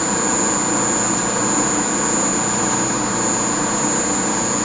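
Pratt & Whitney Model C lathe running steadily through a facing cut on a 6-inch steel bar, an even mechanical hum with a steady high whine over it.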